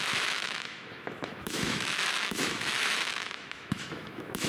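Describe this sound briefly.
Fireworks going off.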